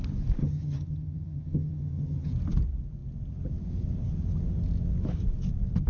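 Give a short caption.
Steady low rumble on a fishing boat on the water, with scattered knocks and clicks.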